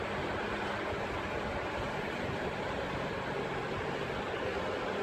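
Steady noise of a vehicle on the move through city streets: wind and road noise with a low engine hum underneath.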